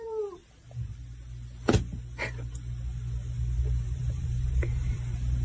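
A cat's meow, falling in pitch, trails off in the first half second. Then a low steady rumble runs on, with a sharp click about two seconds in.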